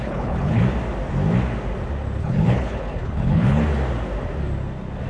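The Audi A3 35 TDI's 2.0-litre four-cylinder diesel is revved in short repeated blips while standing, each a quick rise in pitch, roughly once a second.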